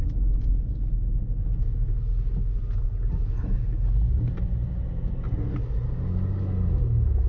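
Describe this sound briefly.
Cabin sound of a 1989 Citroën XM on the move: engine running over a steady road rumble, its note rising and dropping back a few times as the car picks up speed.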